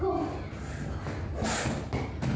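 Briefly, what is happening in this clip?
A few thuds of a small ball bouncing on the floor, mixed with children's voices.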